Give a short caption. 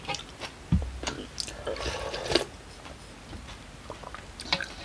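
Close-miked eating: chewing and crunching mouthfuls of cold acorn jelly rice with kimchi and vegetables, full of small wet clicks and crackles.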